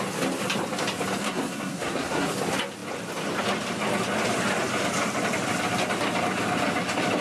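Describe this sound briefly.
Komplet M5000 recycling crusher running while it crushes brick, concrete and asphalt rubble.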